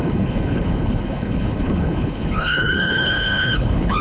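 Steady rushing wind noise, then a man screaming in a high, shrill voice: one long, held scream about two and a half seconds in, then a shorter, louder one.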